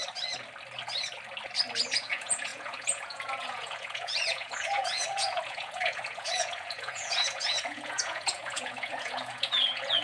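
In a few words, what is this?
sunbird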